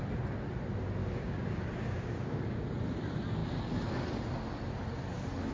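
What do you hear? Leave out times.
Steady rumble of city street traffic.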